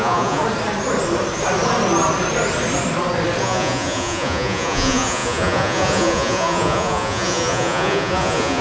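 Electric RC touring cars with 21.5-turn brushless motors racing on a carpet track, their high motor whine rising and falling again and again as they accelerate out of corners and brake into them.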